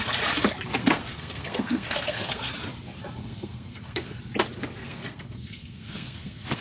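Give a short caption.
Water thrown from a metal bowl splashing and pattering onto the lake surface.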